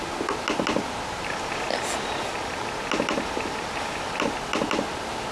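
Computer clicking while opening folders on a laptop: sharp clicks in three quick groups, three clicks, then two, then three.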